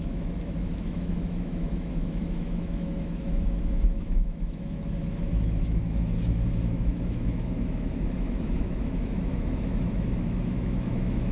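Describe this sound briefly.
Car driving at highway speed, heard from inside the cabin: a steady low rumble of tyres on the road and the engine's hum.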